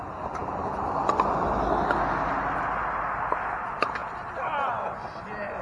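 Pickleball paddles popping against plastic balls, several sharp single hits scattered through, over a rush of noise that swells and fades over a few seconds. Voices come in near the end.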